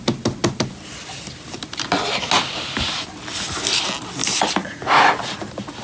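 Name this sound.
ink pad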